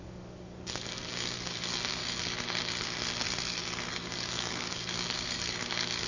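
Stick welding with a Lincoln 225 AC welder: the arc is struck about a second in and runs on with a steady crackling sizzle, over a steady low hum.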